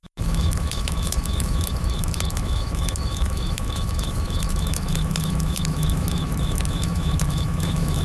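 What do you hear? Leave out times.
Wood fire crackling with scattered sharp pops, over crickets chirping steadily and a low rumble.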